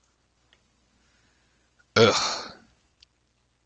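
A man's short, groaned "ugh" of exasperation about two seconds in, fading out within about half a second; otherwise near silence.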